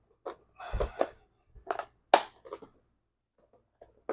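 Clicks and knocks as a storage container's lid that won't fit is pushed and worked into place, with a short rustle and thud about a second in and a sharp click a little over two seconds in.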